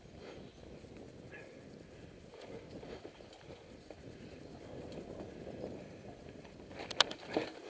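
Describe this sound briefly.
Mountain bike rolling along a dirt singletrack: tyre and trail noise with the bike rattling and clacking over bumps.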